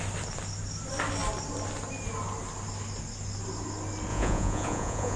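Steady high-pitched pulsing chirr of insects, over a low steady hum. Faint short taps and scrapes come from hands handling the copper wire leads of a ceiling-fan stator coil.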